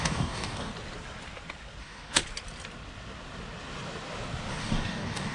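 Wind buffeting the microphone over the wash of the sea, with a few sharp clicks, the sharpest about two seconds in.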